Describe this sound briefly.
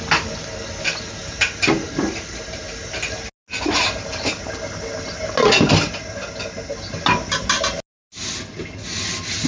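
Pabda fish curry bubbling as it simmers in a pan, with scattered crackles and a few knocks of utensils against the pan.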